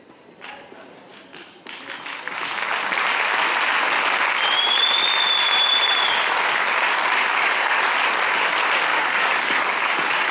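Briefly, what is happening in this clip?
Audience applauding.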